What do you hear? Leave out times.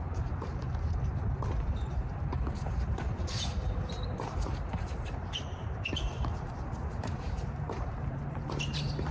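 Tennis balls struck by rackets and bouncing on a hard court during a rally: a string of sharp pops at an irregular pace, with a few louder hits.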